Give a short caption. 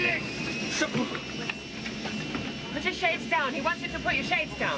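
Jet airliner landing.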